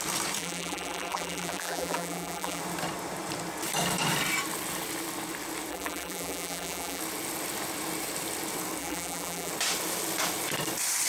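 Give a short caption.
A utensil stirring rice in a rice cooker's inner pot, with scattered scrapes and taps.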